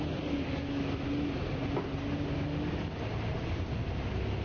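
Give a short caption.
Steady engine and road noise inside the passenger cabin of a moving Scania K420 coach, a Marcopolo Paradiso 1800DD double-decker: a constant low hum with tyre rumble.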